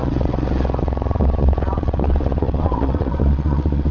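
Yamaha Raptor 700R's single-cylinder four-stroke engine running steadily under way, a fast, even stream of firing pulses over a heavy low rumble.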